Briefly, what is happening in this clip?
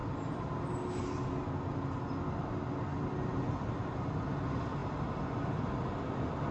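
Steady road and engine noise inside a car cruising on a motorway, growing slightly louder, with a few faint clicks.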